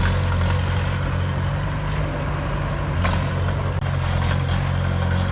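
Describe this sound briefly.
Small crawler bulldozer's diesel engine running steadily as it pushes dirt fill.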